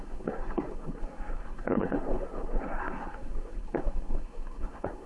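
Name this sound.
fireworks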